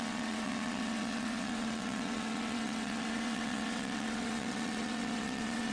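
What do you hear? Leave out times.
Matra Jet 6's Renault Gordini 1296 cc four-cylinder engine at racing speed, heard from inside the cockpit.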